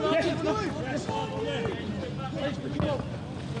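Footballers' voices calling on the pitch, faint and with no crowd behind them in an empty stadium, and one sharp thud of a football being kicked about three seconds in.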